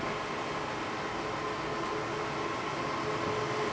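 Rack-mounted servers' cooling fans and the server room's air cooling running as a steady rushing noise with a faint steady whine.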